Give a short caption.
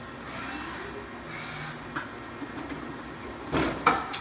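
Steady background hum with a few sharp knocks.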